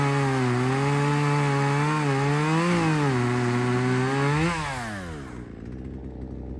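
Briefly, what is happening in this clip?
Chainsaw cutting through a fallen tree's wood, its engine pitch dipping and recovering as the chain bites under load.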